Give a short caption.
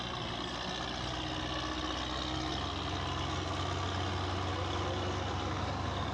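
Diesel farm tractor engine running steadily close by, a low even drone.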